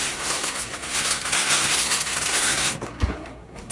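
Aluminum foil crinkling as it is pressed and crimped over the edges of a baking dish, for about three seconds. Then a low thump as the oven door is let down.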